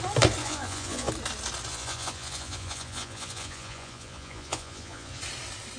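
Soy sauce chicken legs simmering and sizzling in a covered frying pan, a steady crackling hiss. The glass lid is lifted off and set back on, with a sharp clink about four and a half seconds in and another just before the end.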